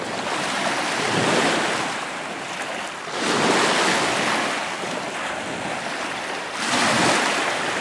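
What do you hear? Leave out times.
Lake waves washing ashore.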